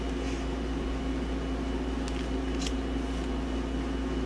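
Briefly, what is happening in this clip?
Steady low hum with a constant tone, with a few faint, short clicks of trading cards being handled and flipped through.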